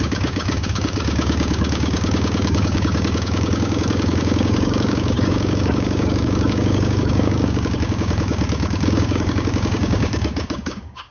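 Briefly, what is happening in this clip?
Air-cooled VW Beetle flat-four engine running on its own on an engine stand: a barn-find engine that had long refused to stay running.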